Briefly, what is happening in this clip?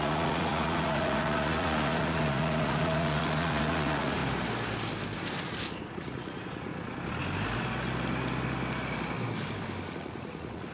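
Kubota tractor's diesel engine running under load as it pulls a rotary tiller through a flooded rice paddy.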